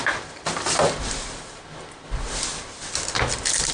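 Trading card boxes and packs handled on a table: a short knock at the start and another about a second in, then crackly rustling of a pack wrapper being opened near the end.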